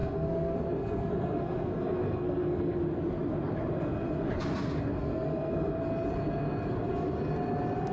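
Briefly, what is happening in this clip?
Tram running along its track, heard from inside the driver's cab.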